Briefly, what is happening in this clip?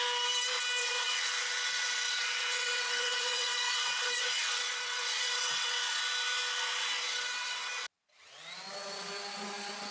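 An electric power tool working wood, running with a steady high whine and small dips and surges as it cuts.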